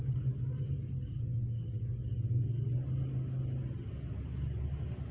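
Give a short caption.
A steady low mechanical hum or rumble, like a motor or engine running, with no clear starts or stops.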